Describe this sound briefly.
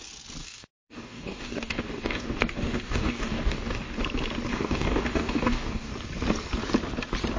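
Mountain bike ridden over a rocky dirt trail: the frame and drivetrain rattle and the tyres knock over rock and dirt, in dense sharp clicks over a low rumble.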